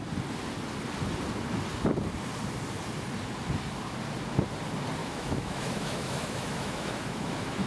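Storm waves surging and breaking over a harbour pier, with strong gale wind blowing hard across the microphone. A few sudden low thumps stand out, about two seconds in and again near the middle.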